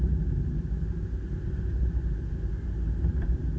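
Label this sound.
car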